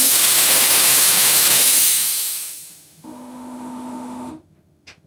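Steam cleaner jetting steam in a loud, steady hiss that fades out about two and a half seconds in. A steady electric buzz follows for about a second and cuts off, then a single click near the end.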